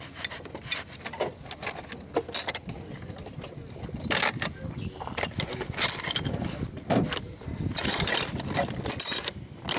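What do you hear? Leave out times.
Loose steel lathe tooling (drill chucks, lathe centres, change gears) clinking and rattling as it is picked up and shifted around in a cardboard box, in irregular clinks.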